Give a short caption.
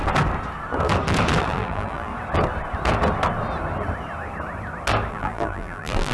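Fireworks display.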